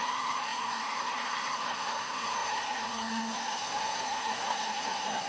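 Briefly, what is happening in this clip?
CNC beam drilling machine drilling holes in a steel beam: a steady mechanical whine of spindles and cutting, with a few held pitches that drift slightly.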